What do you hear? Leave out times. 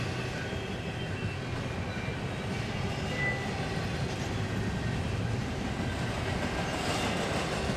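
Double-stack intermodal freight cars rolling past: a steady rumble of steel wheels on the rails, with a faint steady high whine from the wheels running through it.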